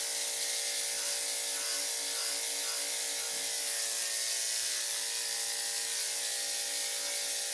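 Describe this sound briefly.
Electric dog grooming clippers running steadily as they trim a dog's coat, with a continuous motor hum and high hiss.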